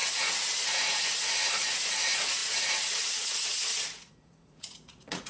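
Cordless electric ratchet running steadily as it spins the starter's lower mounting bolt out through a long socket extension. It stops abruptly about three and a half seconds in, followed by a few light clicks and knocks of the tool and extension.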